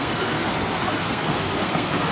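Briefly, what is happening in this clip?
Rocky stream running over boulders and small cascades: a steady rush of water. A few brief knocks stand out along the way.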